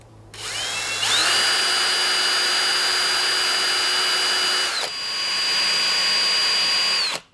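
Cordless drill boring into the side of a milling machine. The motor spins up about half a second in to a steady high whine, eases off briefly midway, then runs on and stops shortly before the end.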